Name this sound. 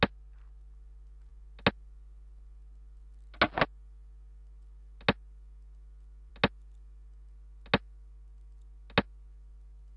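computer clicks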